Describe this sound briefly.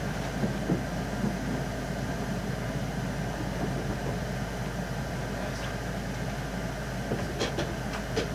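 Keihan electric commuter train running, heard from inside the passenger car: a steady rumble of wheels on rail and motor hum.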